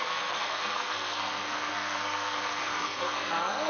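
Hurom slow juicer's electric motor running steadily with a constant hum, pressing vegetables into juice. A brief word of speech comes in near the end.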